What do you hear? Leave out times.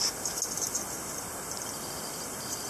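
Light clicks and ball-chain rattles of a round keychain pocket knife being picked up and handled.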